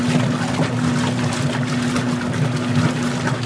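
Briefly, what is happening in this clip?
Magic Chef compact washing machine agitating during its rinse: a steady motor hum with water churning and splashing in the tub.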